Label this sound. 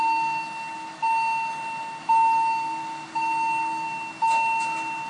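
crossing bell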